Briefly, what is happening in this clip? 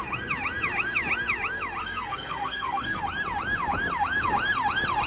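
Emergency vehicle siren.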